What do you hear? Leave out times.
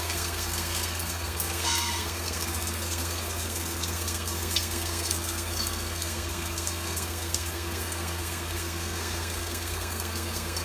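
Mazak SQT 200MSY CNC lathe machining a spinning part under flood coolant: coolant splashes and runs steadily over a constant low hum from the machine.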